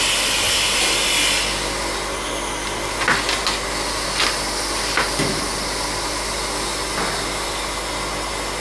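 Electrostatic grass applicator buzzing steadily as 6 mm fibres are sifted onto the model spruce's glued branches. A few sharp ticks come in quick succession about three and a half to five and a half seconds in.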